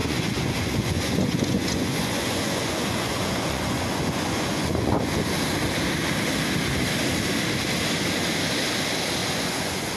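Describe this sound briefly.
Rough Black Sea surf breaking and washing over a pebble beach: a continuous rush of waves and foam that swells and eases, with wind on the microphone.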